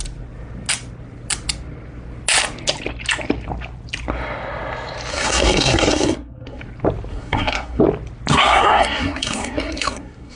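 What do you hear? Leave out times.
Close-miked eating sounds of a person slurping wheat noodles and anchovy broth from a bowl of janchi guksu (Korean banquet noodle soup): several loud slurps.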